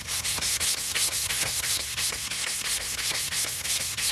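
Sanding block rubbed quickly back and forth by hand over a cloudy plastic headlight lens, in an even run of short hissing strokes, several a second. It is taking off the UV-damaged cloudy layer from the edges and corners of the lens.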